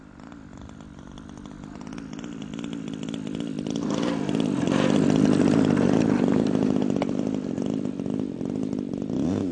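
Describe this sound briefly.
Engine of a radio-controlled PT-19 scale model airplane at low throttle, growing louder as the model comes in to land and rolls along the grass.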